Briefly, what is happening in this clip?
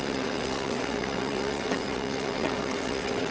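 Eggs, cream and onion mixture being stirred by hand in a stainless steel bowl, faint wet squishes and a few light clicks against the metal, over a steady low machine hum.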